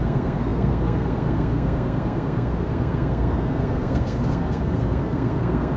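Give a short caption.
Steady low outdoor rumble with no words, of the kind heard from traffic and machinery around an open rooftop parking deck.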